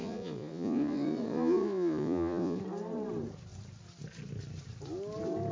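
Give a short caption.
Spotted hyenas and a lion squabbling at a kill: many overlapping rising-and-falling yelps and whoops with lower growling.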